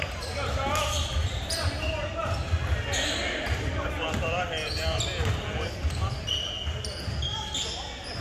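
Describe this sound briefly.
Echoing gym ambience: indistinct voices of players and onlookers, with a basketball bouncing on the hardwood court and brief high-pitched sneaker squeaks.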